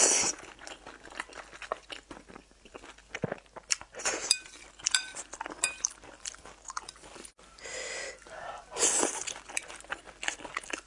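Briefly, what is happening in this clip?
Close-miked chewing of saucy wide flat noodles.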